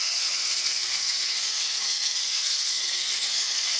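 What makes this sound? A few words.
table saw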